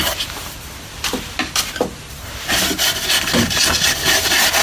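A few faint light knocks, then from about two and a half seconds in, faint repeated rubbing strokes of a hand-held pad on the wooden front of an antique writing slope.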